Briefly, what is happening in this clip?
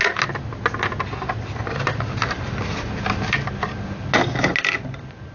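Small plastic toy figures and plastic toy furniture handled by hand, giving scattered light clicks and taps.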